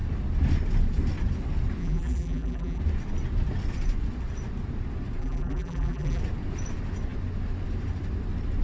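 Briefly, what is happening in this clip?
Cabin sound of an intercity coach driving on a wet road: a steady low rumble of engine and tyres, with scattered knocks and rattles.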